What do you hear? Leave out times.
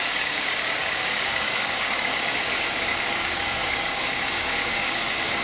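Sawmill band saw cutting lengthwise through a teak log as it is pushed through the blade: a steady high whine over the continuous noise of the blade and motor.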